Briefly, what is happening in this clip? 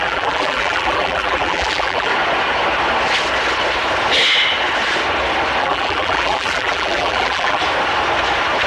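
Steady hiss and room noise on an old cassette recording of a lecture hall, with a few faint clicks and a faint steady whine underneath.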